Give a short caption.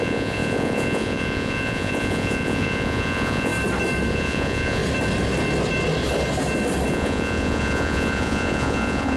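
Empty coal train with BNSF diesel locomotives rolling past: steady rolling noise of the cars.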